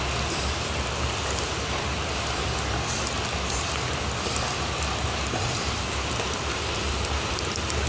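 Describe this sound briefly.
Steady rain falling on wet ground.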